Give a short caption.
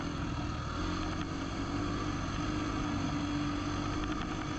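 Husqvarna dirt bike engine running under way, heard close up from the bike.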